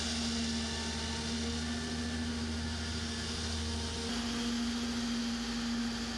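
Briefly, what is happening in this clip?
John Deere self-propelled forage harvester chopping whole-crop silage, with tractors hauling trailers alongside: steady, loud engine and chopper noise with a strong droning tone.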